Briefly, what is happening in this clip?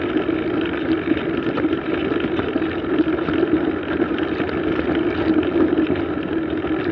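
Mountain bike rolling along a snowy dirt trail, heard from a bike- or rider-mounted camera.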